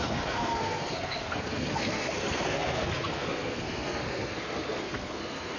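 Shallow sea water splashing and sloshing around children paddling with inflatable swim rings, with small waves lapping, as a steady rushing wash.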